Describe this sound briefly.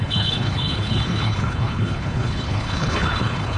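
Busy outdoor street ambience: a steady low rumble under crowd voices.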